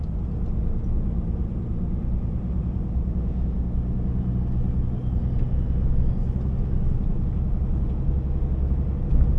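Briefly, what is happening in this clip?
Steady low rumble of a DAF XF 480 lorry's six-cylinder diesel engine and tyre noise, heard from inside the cab at motorway speed. The engine note shifts in pitch a few times, and there are a few sharp single clicks.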